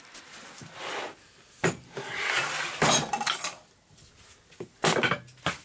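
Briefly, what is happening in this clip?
Sped-up workshop sounds of a cordless drill backing screws out of a wooden mold, heard as a fast, even run of clicks.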